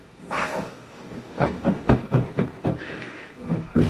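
A pillow being stuffed into a cotton pillowcase, with the fabric rustling and a run of quick rhythmic pulses from about one and a half seconds in.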